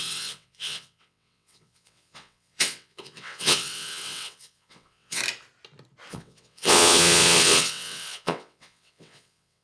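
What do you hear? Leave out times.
Cordless impact driver running in four bursts as it backs bolts out of an NP231 transfer case housing.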